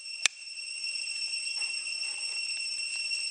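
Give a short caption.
A kitchen knife mincing garlic on a wooden chopping board.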